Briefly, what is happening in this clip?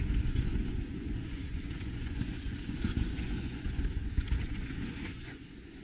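Mountain bike ridden fast down a dry, hard-packed dirt jump trail: tyres rumbling over the dirt and wind rushing over the camera microphone, with a few brief drops in the noise.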